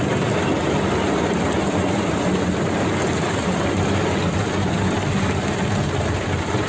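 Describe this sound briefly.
Steady cabin noise of a car driving on a wet road: tyre hiss and a low engine hum, without a break.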